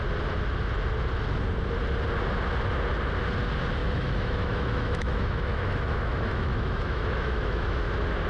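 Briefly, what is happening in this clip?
Kugoo G-Booster electric scooter on the move: steady wind and road rumble with a wavering electric-motor whine.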